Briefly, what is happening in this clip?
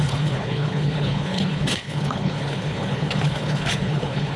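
Hinged lever cutter (jakdu) chopping crisp fried chicken on a wooden board.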